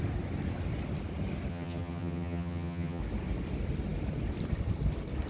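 Wind buffeting a handheld phone's microphone while walking: a steady low rumble over a haze of outdoor ambience, with a few faint clicks.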